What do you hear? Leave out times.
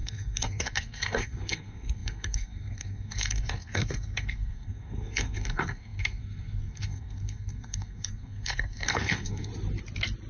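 A knife blade carving a bar of glitter-coated soap: irregular short, crisp scrapes and crackles as the blade shaves off the glittery surface and cuts chunks out of the bar.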